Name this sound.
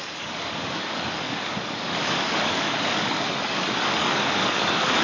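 ocean surf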